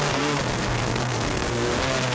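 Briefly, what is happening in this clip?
Off-road race buggy's engine, heard from inside the cockpit, revving up and down in pitch as it accelerates and eases off, over a steady rushing noise.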